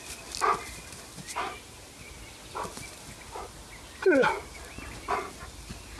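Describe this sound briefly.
Bearded collie making a series of short, quiet barks and yips.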